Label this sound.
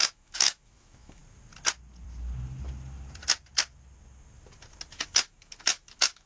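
impact driver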